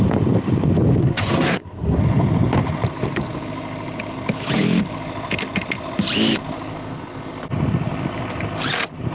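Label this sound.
drill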